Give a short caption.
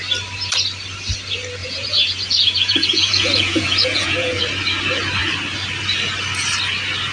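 Small songbirds chirping and twittering.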